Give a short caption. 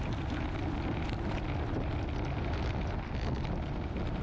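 Steady rush of wind buffeting the microphone of a camera on a road bike riding at about 18 to 29 mph, with tyre noise from rough pavement mixed in.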